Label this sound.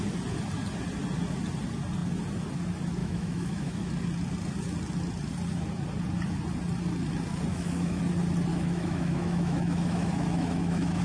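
vehicle engine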